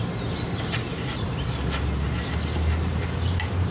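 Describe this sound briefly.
Hand chisel paring a walnut wood plug flush with a chair leg: faint, irregular scrapes and small clicks as the blade shaves off chips.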